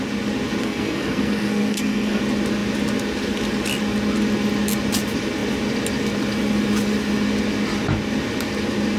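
A steady low mechanical hum over background noise, with a few light clicks of a utility knife and cable being handled, and a single louder knock near the end.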